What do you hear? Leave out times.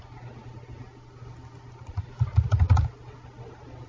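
Computer keyboard being typed on in short runs, each keystroke a dull click.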